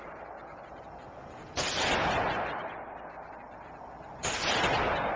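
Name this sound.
pistol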